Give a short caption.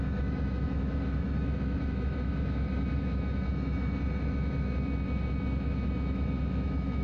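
Ship's engines and machinery running steadily: a loud low drone with a whine of several steady high tones above it.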